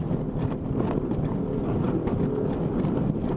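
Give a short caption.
Wind buffeting the microphone over a steady rush of choppy water streaming past the hull of a traditional Dutch sailing clipper under way.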